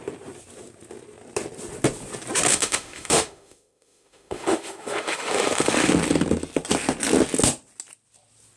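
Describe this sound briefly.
Latex balloons being popped with fingernails: rubbing and squeaking of fingers and nails on the rubber, broken by several sharp pops.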